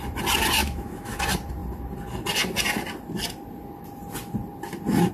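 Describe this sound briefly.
A knife scraping and rubbing along the inside edges of a metal loaf pan in a series of short rasping strokes, loosening a baked loaf of banana bread from the pan.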